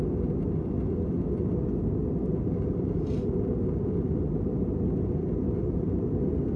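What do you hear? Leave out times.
Steady cabin noise of an Airbus A321neo in flight.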